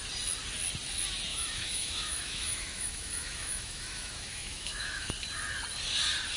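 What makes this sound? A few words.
crow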